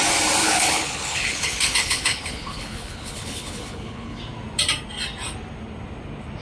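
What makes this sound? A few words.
kitchen appliance, frying pan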